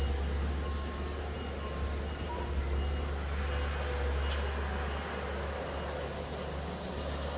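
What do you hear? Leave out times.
Diesel engine of small earthmoving machinery running steadily under load, its pitch and loudness shifting now and then, with a few sharp knocks.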